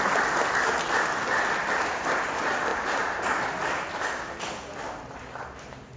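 Audience applauding in a hall, the dense clapping fading out toward the end.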